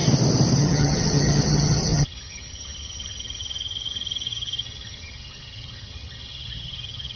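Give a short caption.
Nature ambience of a steady, high-pitched insect chorus.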